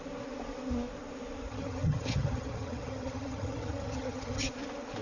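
A mass of Indian honeybees (Apis cerana indica) buzzing steadily as a low, even hum, with a single dull thump about two seconds in.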